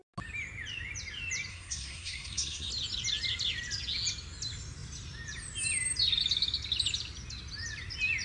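Birds chirping and twittering, many short overlapping calls and falling whistles, over a low steady background rumble. It starts about half a second in, after a brief silence.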